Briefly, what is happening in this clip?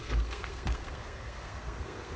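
Handling noise of a heavy boxed firework cake being moved.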